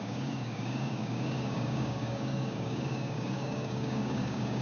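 Mini Unlimited pulling tractor's engine running steadily at idle with a loud, deep, even rumble.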